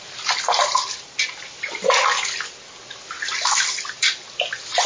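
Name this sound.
rice washing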